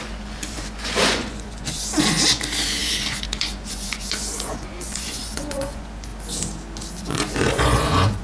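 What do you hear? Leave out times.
A sheet of origami paper rustling and sliding on a wooden tabletop as hands fold it and press the creases flat, in irregular swishes and rubs with a few sharp ticks.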